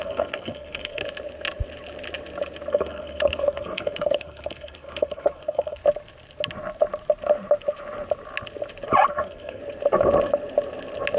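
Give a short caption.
Underwater ambience.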